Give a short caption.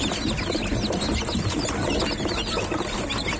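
A brooder full of chicks peeping constantly, many short high chirps overlapping.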